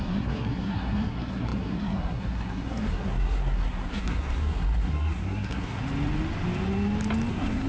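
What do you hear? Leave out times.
Steady low rumble of a bus's motor and tyres heard inside the cabin while driving.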